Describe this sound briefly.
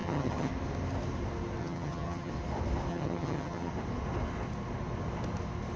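Passenger train running at speed, heard from inside the carriage: a steady rumble of wheels on rails under a constant droning hum.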